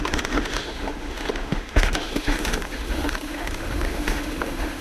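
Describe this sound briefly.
Mountain bike rolling down a dirt singletrack: continuous tyre and riding noise with frequent knocks and rattles as the bike goes over bumps and roots, over a steady hum.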